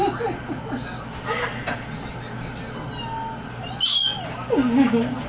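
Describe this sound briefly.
A toddler whimpering and squealing in short, bending vocal bursts while being towel-dried.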